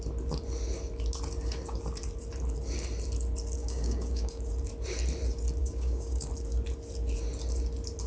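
A West Highland White Terrier chewing a strawberry, its mouth making faint, irregular clicks as it bites and chews.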